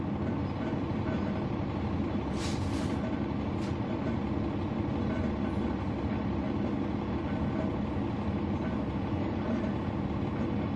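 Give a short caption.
Cummins ISL9 diesel engine of a 2011 NABI 416.15 transit bus, heard from the back seat inside the cabin, running at a steady drone with no rise or fall in pitch.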